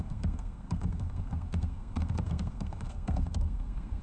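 Typing on a computer keyboard: a quick, irregular run of key clicks that stops shortly before the end.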